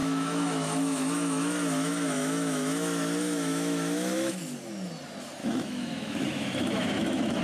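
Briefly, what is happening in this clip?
Modified pulling tractor's engine running loud.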